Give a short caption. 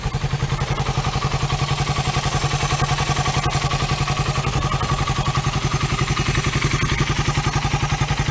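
Suzuki Raider 150 single-cylinder four-stroke engine breathing through a big-elbow Tsukigi header and stock muffler. It idles steadily.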